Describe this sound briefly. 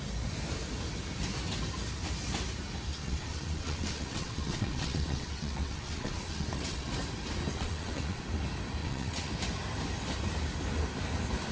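Freight cars of a mixed manifest train rolling past.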